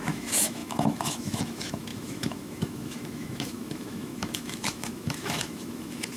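Hands working duct tape on a cardboard cup made from empty tape rolls: rustling and pressing of the tape, with scattered small clicks and taps and one louder knock about a second in.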